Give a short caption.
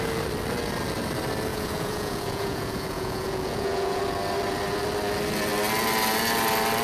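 Racing superbike engines heard onboard at high revs with wind and road rush.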